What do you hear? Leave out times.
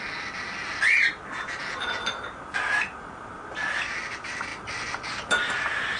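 Baby cockatiels making hungry begging calls.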